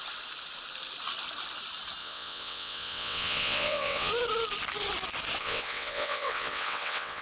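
Water rushing down a steep open body slide around a rider, heard close up from the rider's camera. It grows louder about halfway through as the rider picks up speed, with spray and splashing near the end at the splashdown.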